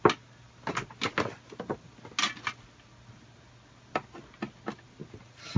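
Scattered clicks and light knocks of hands handling cables and plugging a 12-volt power lead into the back of a rack-mount amateur radio repeater, over a low steady hum.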